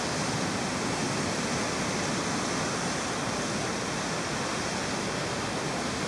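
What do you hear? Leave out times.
Steady, even rushing noise of a thunderstorm: heavy rain and wind.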